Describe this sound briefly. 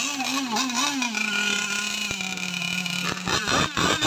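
Small two-stroke petrol engines of radio-controlled racing powerboats running. A wavering drone settles to a steady pitch.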